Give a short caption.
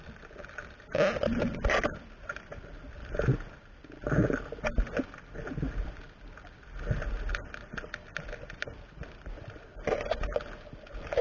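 Underwater sound picked up through an action camera's waterproof housing.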